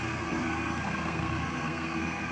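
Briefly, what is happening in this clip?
Helicopter running on the ground with its rotor turning: a steady engine drone with a thin, high, constant turbine whine.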